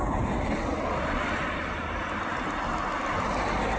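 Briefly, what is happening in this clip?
Road traffic.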